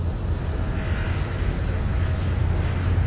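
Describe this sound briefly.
Jet aircraft engine noise.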